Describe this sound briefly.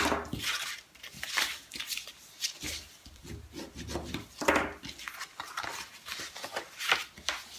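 Cardstock being folded and creased by hand on a wooden tabletop: irregular paper rustles, rubs and light taps.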